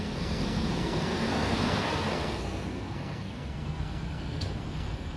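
Transjakarta city bus running close by at the platform, its engine hum under a rush of noise that swells and fades about two seconds in. Steady engine and road traffic hum follows.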